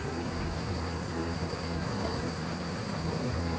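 Insects trilling in a field: a thin high tone that comes and goes in short stretches, over a steady hiss and low hum.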